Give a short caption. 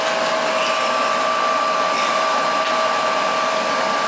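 Steady whir of a running motor or fan, with a constant two-note whine and no change in speed.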